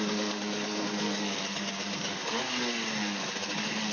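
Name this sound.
kart engine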